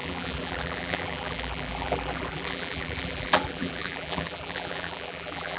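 A bicycle being walked down tiled steps, its wheels knocking on the step edges, with a sharp knock about a second in and a louder one about three and a half seconds in, over a steady hiss.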